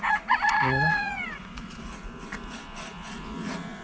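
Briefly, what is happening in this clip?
Electric hair clippers buzzing steadily.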